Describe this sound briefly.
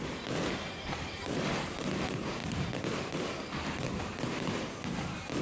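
Aerial fireworks shells bursting overhead.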